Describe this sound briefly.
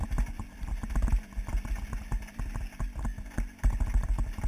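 Motorcycle engine running at low, fairly steady revs while the bike rides over a loose stony gravel track, with constant knocking and rattling from the rough surface and a deep rumble underneath.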